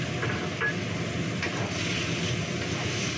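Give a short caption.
Chopsticks and a small ceramic bowl clinking several times, in short sharp knocks, over a steady low kitchen hum.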